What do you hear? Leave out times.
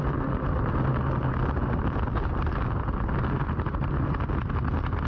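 Racing kart engine running hard, its note rising and falling over and over with throttle and speed through the corners, under steady wind noise on the onboard microphone.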